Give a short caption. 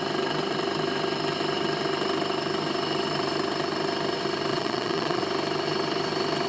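Pillar drilling machine running, its twist drill boring into a metal workpiece.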